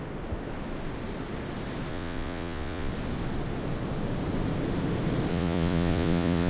Winter Evening Wind (02.01.21)
9:20 p.m. on 2/2/21 in Huntington, NY. Recorded with a Sound Devices Mix Pre-3 and an Audio-Technica BP4025 microphone (with a Rode Blimp Windshield). The file can be looped.
frost, snow, ice, Wind, evening, winter, cold